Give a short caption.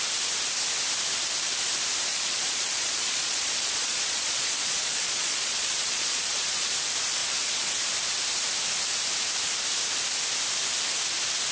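Blue noise: a steady, even hiss that does not change, weighted heavily toward the treble so it sounds bright and sharp, with little low end.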